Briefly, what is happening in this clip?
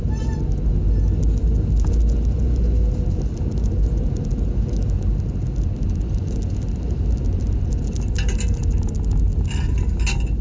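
Steady low road and engine rumble of a car being driven, with a faint engine hum drifting slightly up and down.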